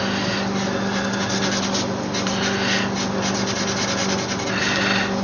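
Black Sharpie permanent marker scratching faintly across textured watercolor paper in short strokes as a small figure's legs are drawn and coloured in, over a steady low hum.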